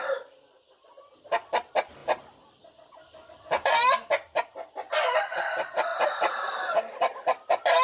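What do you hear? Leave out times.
Rooster crowing several times, with runs of rapid clucking between the crows.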